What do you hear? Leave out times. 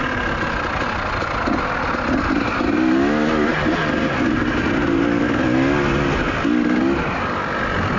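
Enduro dirt bike engine under way on a trail.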